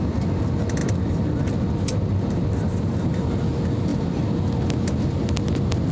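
Airliner cabin noise on approach with flaps extended: a steady deep roar of engines and airflow with a faint steady hum through it, and a few faint clicks.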